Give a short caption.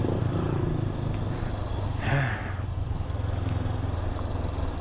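Motorcycle engine running steadily under a constant rush of wind and road noise, with a couple of brief knocks.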